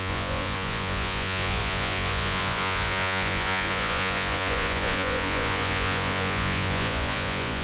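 Steady rushing noise inside a bus on a rainy day, with rain on the bodywork and vehicle noise blended together, growing a little louder midway.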